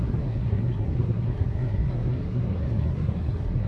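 Steady low rumble of a car's engine and tyres, heard from inside the cabin as the car climbs a mountain road.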